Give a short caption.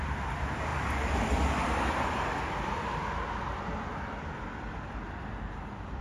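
Road traffic.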